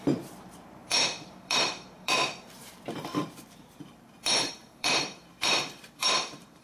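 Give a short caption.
Hammer blows on a steel socket used as a drift against a 1985 Chevy K10 front brake rotor, driving the hub out of the rotor.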